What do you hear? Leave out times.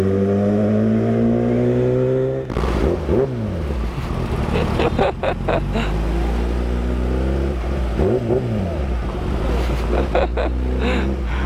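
Motorcycle engine heard from the rider's own microphone while riding.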